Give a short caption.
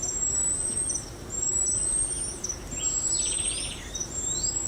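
Natural canopy ambience: a steady high insect buzz.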